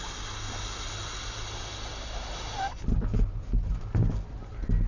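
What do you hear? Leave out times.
Breathing nitrous oxide in and out of a rubber balloon held to the mouth.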